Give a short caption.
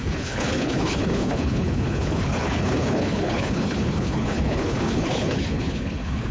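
Freight train cars, mostly tank cars and covered hoppers, rolling past close by: a loud, steady rumble of steel wheels on rail with repeated clicks as the wheels cross rail joints.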